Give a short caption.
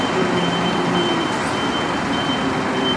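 Scania K410EB6 coach's diesel engine running at low speed as it manoeuvres.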